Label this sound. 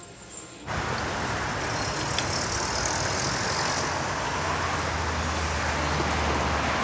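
traffic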